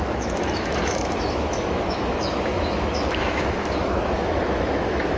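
Steady rushing of flowing river water, heavy in the low end, with a series of short high falling chirps over the first half.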